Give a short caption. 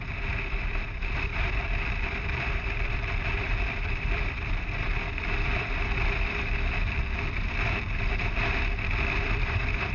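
BMW R1200 flat-twin motorcycle ridden at road speed: steady wind noise on the camera's microphone over the engine's running drone.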